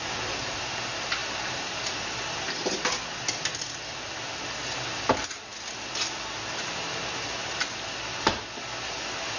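A large pan of beef sinigang broth simmering on a gas stove, a steady bubbling hiss, broken by a few sharp knocks, the loudest about halfway through and near the end.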